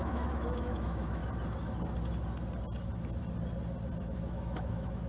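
1969 Corvette C3's V8 engine and road noise heard from inside the car, a steady low hum as the car slows down.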